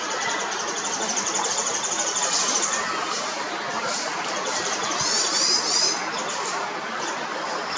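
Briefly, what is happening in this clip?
Woodland ambience: a high, shrill insect buzz that stops and starts, with small birds chirping now and then over a steady background hiss. The perched brown hawk-owl itself does not call.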